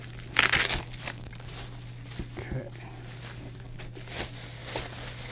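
Plastic bubble wrap crinkling and crackling as it is peeled and unwrapped by hand from around an acrylic enclosure, with a loud burst of crinkling about half a second in and lighter crinkles after.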